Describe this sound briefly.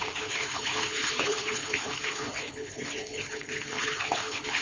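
Peanut butter sauce sizzling and bubbling faintly in a nonstick frying pan as a silicone spatula stirs it, a fine crackle with an occasional click, over a steady low hum.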